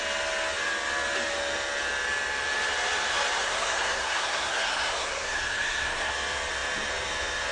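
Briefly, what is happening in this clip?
Steady, even whir of a small motor.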